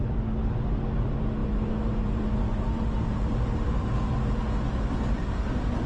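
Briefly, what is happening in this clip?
Diesel locomotive running with a steady low hum.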